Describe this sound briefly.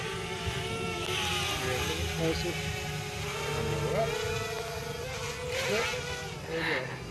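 Blade 200 QX quadcopter's brushless motors and propellers buzzing in flight, the pitch rising and falling repeatedly as the throttle is worked, with several brief louder surges.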